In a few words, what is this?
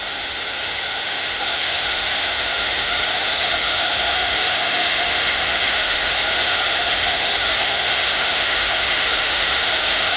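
water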